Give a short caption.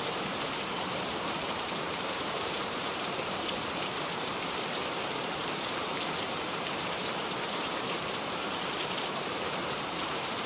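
Steady, even rushing of water, like heavy rain or a fast flood stream, unbroken throughout.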